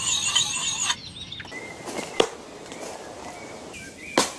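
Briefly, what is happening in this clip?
Sharpening stone rasping against an axe's steel edge.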